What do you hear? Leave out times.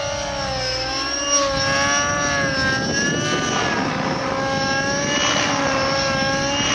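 Align T-Rex 600N nitro RC helicopter in flight: its two-stroke glow engine and rotors give a loud, pitched whine that rises and falls again and again as it manoeuvres.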